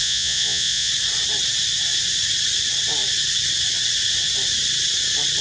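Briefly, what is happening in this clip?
Loud, steady insect chorus that holds several high pitches without a break.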